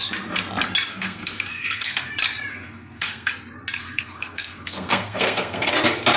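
Metal spoon stirring chili sauce and chili flakes in a small glass bowl, clinking and scraping against the glass in quick, uneven strokes, thickest about five to six seconds in.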